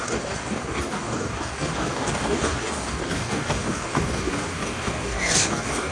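Water churning and splashing around a pedal-driven solo paddle boat, with wind rushing on the microphone. A brief rising squeak sounds about five seconds in.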